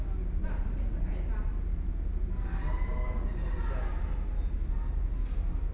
Dialogue among high school students, Traffic Sound, Mobile voice, Binaural recordings, Zoom H4n+ Soundman OKM II